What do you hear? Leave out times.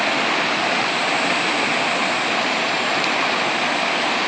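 Shallow rocky stream rushing over boulders and small cascades: a steady, even rush of water.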